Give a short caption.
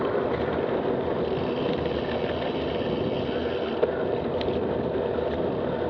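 Wind rushing over a bicycle-mounted camera's microphone, with steady tyre and road noise as the bike rides along, and a few sharp knocks.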